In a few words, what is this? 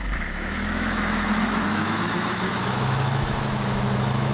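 engine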